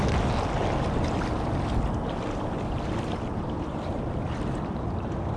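Wind buffeting the microphone, with shallow water sloshing around a wading angler's legs.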